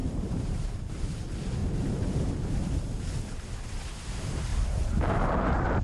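Wind buffeting the microphone of a skier descending a snowfield, a steady low rumble, with skis scraping over firm spring snow. The scraping swells into a loud rasp about five seconds in, during a turn.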